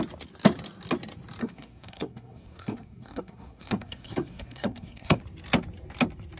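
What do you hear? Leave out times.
Snap-on flex-head ratchet clicking as it loosens a hose clamp with an 11 mm socket.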